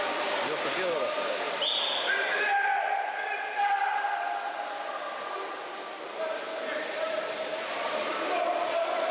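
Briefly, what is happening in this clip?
Players' voices calling out across an echoing indoor pool hall during a water polo game.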